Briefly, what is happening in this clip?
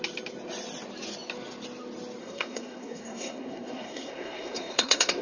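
Steel bricklaying trowels scraping mortar and tapping red bricks into place: irregular metallic clinks and scrapes, a few of them ringing sharply.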